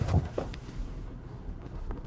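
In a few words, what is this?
paper rustling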